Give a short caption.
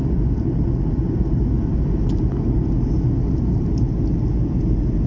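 Steady jet airliner cabin noise heard from a window seat beside the wing of a flydubai Boeing 737 in flight: an even, low rumble of the engines and rushing air that holds the same level throughout.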